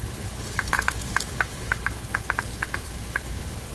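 Geiger counter clicking faintly and irregularly, three or four counts a second, as americium-241 smoke-detector sources in a sealed glass ampule are held against its Geiger-Müller tube on the most sensitive setting. The count is a few times above background.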